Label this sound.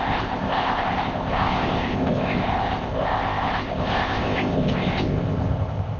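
train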